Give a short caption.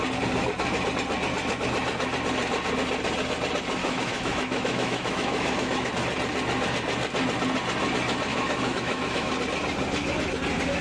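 Small belt-driven stone jaw crusher running steadily, crushing rocks in its jaws down to gravel with a dense, rapid rattling clatter over a steady drone.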